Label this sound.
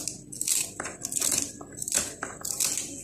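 knife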